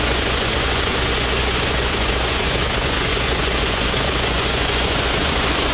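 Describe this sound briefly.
Wright R-975 nine-cylinder radial engine of a BT-15 trainer starting.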